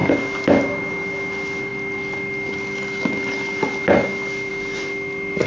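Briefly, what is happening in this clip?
Silicone spatula stirring and folding a stiff dough with dried fruit and nuts in a plastic mixing bowl.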